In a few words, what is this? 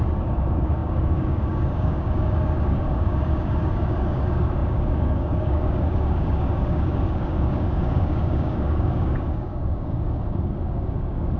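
truck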